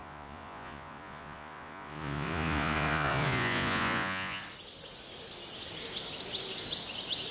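A vehicle passes by, its engine and tyre noise rising to a peak about three and a half seconds in and then fading away. Birds then chirp over a steady high hiss.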